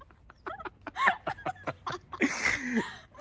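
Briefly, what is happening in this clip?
A woman laughing in several short, breathy bursts.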